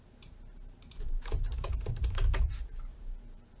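Computer keyboard keystrokes: a quick run of key presses starting about a second in and lasting about two seconds, with dull thuds under the clicks.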